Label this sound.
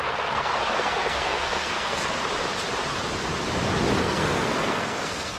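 ocean waves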